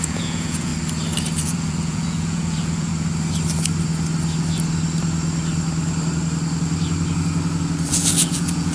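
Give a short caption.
A steady low hum from a running motor, unchanging throughout, with a few faint clicks and rustles of handling.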